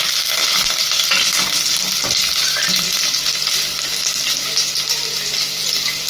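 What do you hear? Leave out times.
Sliced red onions sizzling as they fry in a stainless steel pot, with a wooden spoon knocking and scraping against the pot as they are stirred.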